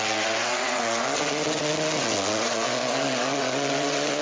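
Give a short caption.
Peugeot 208 Rally4's turbocharged three-cylinder engine revving hard as the rally car drives past at speed, its revs climbing and dropping repeatedly.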